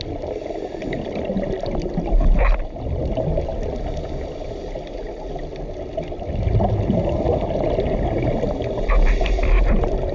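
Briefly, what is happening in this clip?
Muffled underwater sound picked up by a camera in a waterproof housing.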